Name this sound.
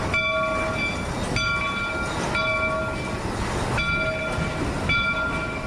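locomotive bell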